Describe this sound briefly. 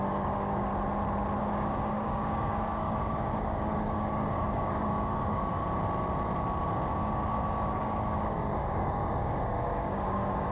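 Sport motorcycle cruising at highway speed: a steady engine drone under wind and road rush, its pitch drifting slightly as the speed holds.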